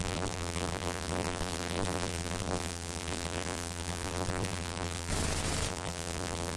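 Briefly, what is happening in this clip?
Steady hiss with irregular crackles and clicks over a faint low hum: the surface noise of a transfer of a silent film that has no soundtrack.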